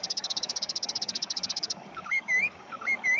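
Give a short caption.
Kaso-kaso bird calling in four bouts, each a quick run of four or five short rising, hooked whistled notes. Behind it runs a steady high-pitched buzzing drone that stops and starts several times.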